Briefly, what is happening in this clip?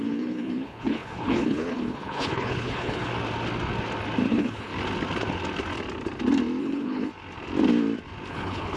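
Sherco 300 SE Factory two-stroke enduro motorcycle ridden on tight dirt single track.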